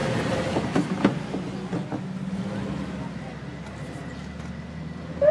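Engines of an ambulance and a police pickup driving away, the sound fading as they go. Just before the end a siren starts up, its wail rising in pitch.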